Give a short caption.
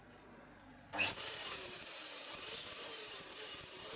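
Long latex modelling balloon being blown up by mouth.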